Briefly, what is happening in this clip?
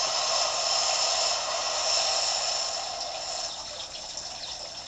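Steady hiss of a gas flame heating a pot of scrap lead until it melts.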